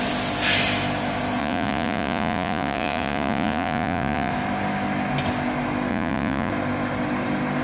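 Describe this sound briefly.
Sand core-shooting machine running with a steady mechanical hum.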